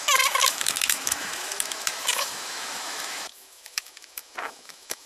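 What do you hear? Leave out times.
Plastic trim clips and a car trim piece clicking and crackling as they are pried and slid off the car body by gloved hands. A dense run of clicks comes first.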